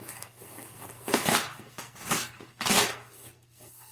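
Brown corrugated cardboard shipping box being torn open by hand, in three short ripping bursts about a second and a half, two and a quarter, and three seconds in.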